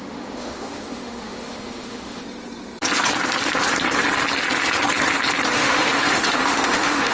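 Tomato sauce simmering in a pan, a quiet bubbling over a low hum. About two and a half seconds in it cuts to a much louder crackling boil of the pochero stew of tilapia and vegetables in a wok, which stops abruptly near the end.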